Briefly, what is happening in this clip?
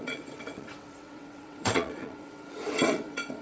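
Steel bearing races and small metal parts clinking and knocking as they are handled and fitted into a tractor steering box housing.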